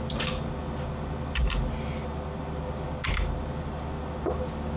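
Computer keyboard keys and mouse buttons clicking faintly: three quick pairs of clicks spaced over a few seconds, then a softer knock near the end.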